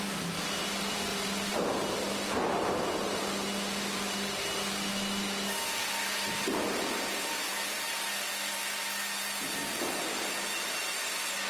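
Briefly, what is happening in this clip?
Fimaksan Fi.120 tandem band saw cutting a log carried on its Fi.130 hydraulic carriage: a steady machine hum under the hiss of the blades through wood.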